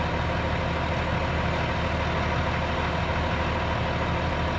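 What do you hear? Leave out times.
An engine idling steadily, an even, unchanging drone with no revving.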